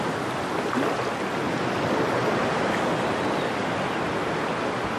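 Sea surf: a steady rush of waves washing in, swelling slightly now and then.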